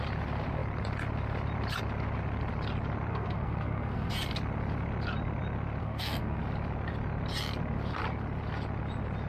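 Scattered crackles and rustles of dry twigs, brush and a plastic sack as litter is picked up in undergrowth, about seven sharp ones spread through, over a steady low background rumble.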